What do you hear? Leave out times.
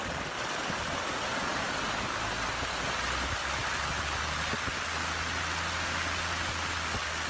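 Light aircraft piston engine running on the ground with its cowling off, turning a new propeller.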